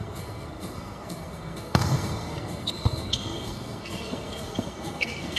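Volleyball play on a hardwood indoor court. The ball is struck hard about two seconds in, followed by further sharp ball contacts and several short squeaks of sneakers on the floor, in the echo of a large empty arena.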